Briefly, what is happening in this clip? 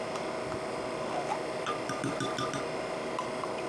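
A few lone clicks over a steady hum.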